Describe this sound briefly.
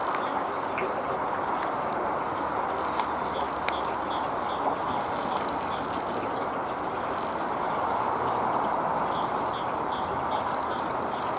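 Outdoor garden ambience: a steady background hiss with birds chirping in short, repeated high notes.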